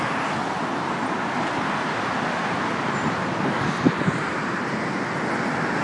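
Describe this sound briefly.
Steady road traffic noise from cars crossing the bridge.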